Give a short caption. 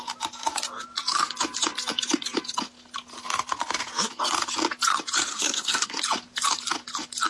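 Close-miked biting, crunching and chewing of colored ice, with sharp irregular crackles and crunches throughout.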